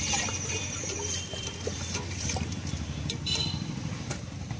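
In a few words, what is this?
road traffic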